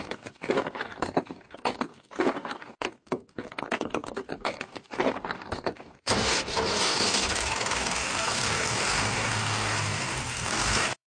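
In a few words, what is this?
toy tractor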